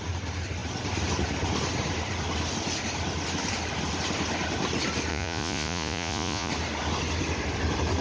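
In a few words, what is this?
passenger train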